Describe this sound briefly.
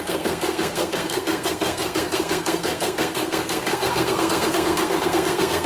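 CNY E900 portable embroidery machine stitching, its needle going up and down in a fast, even rhythm of clattering strokes.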